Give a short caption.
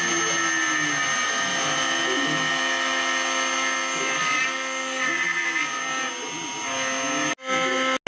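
OpenBuilds LEAD CNC 1010 router carving letters into a wooden sign: the router spindle's steady high whine with the bit cutting wood, over the stepper motors' hum, which glides up and down in pitch as the axes speed up and slow down.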